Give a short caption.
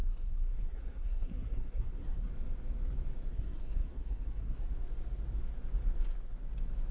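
Camping car driving on a wet road, heard from inside the cab: a steady, loud low rumble of engine and road noise.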